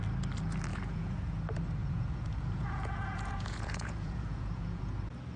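A steel ladle clinks and scrapes against a steel cooking pot of simmering kahwa, giving a few sharp clicks and a short metallic squeal about three seconds in. A steady low hum runs under it and drops away near the end.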